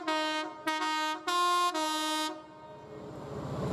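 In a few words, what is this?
train horn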